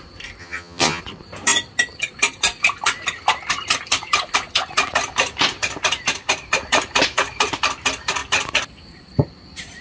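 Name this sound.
knife chopping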